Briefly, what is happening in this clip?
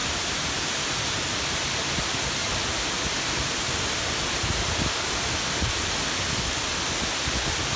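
Shine Falls waterfall, water falling in a steady, even rush.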